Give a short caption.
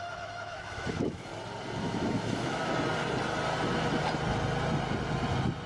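The two-cylinder Kawasaki FX850V gas engine of a Gravely Pro Turn 260 zero-turn mower running steadily.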